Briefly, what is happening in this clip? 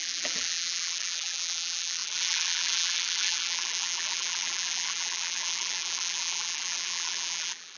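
Beef patties sizzling on the hot ribbed plates of a Silvercrest SKGE 2000 electric contact grill.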